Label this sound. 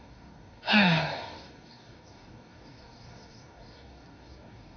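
sigh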